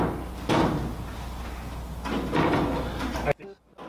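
Thin aluminium sheet being handled and bumped against a metal airframe: a sharp knock about a second in and a rattling clatter of the sheet later, then the sound cuts off abruptly near the end.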